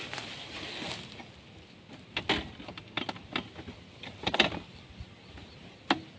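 Handling noises from something worked by hand: faint rustling, then a scattering of short sharp clicks and light knocks, the loudest about two and a half and four and a half seconds in.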